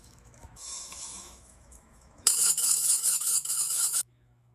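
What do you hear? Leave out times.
Water poured and splashing into a stainless steel mixing bowl in a few separate pours.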